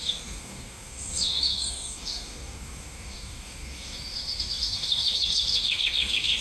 Genappe, Belgique - Woods
Sound of the nature in a bucolic landscape, distant calls from the birds.